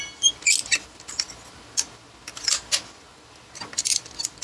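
Hand ratchet on an extension and 5/8 spark plug socket clicking in short, irregular bursts as it is worked counterclockwise to loosen a spark plug, with a brief metallic ring right at the start.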